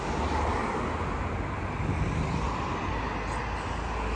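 Road traffic: a steady rush of passing vehicles over a low rumble, building just before and holding steady throughout.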